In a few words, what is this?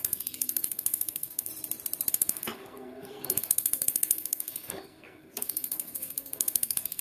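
stove igniter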